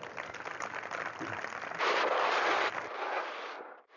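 Audience applauding and cheering. It swells louder for about a second midway, then thins and fades away.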